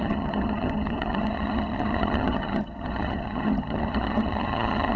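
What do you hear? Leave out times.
50cc four-stroke motorized-bicycle engine running steadily under way.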